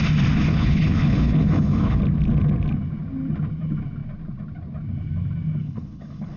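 Off-road Toyota Tacoma driving fast on a dirt road, heard from its hood: wind rush and road noise that fall away about one and a half to two and a half seconds in as the truck slows, leaving a low engine rumble.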